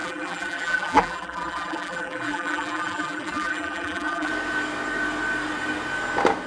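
Heat gun blowing steadily with a whining fan, played over 3D-printed PETG boxes to melt off stringing. Two sharp knocks, one about a second in and one near the end.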